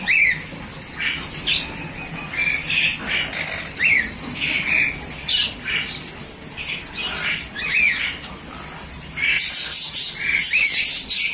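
Monk parakeets (quaker parrots) squawking and chirping: short calls every second or so, several with a quick rise and fall in pitch, growing into a dense run of calls near the end.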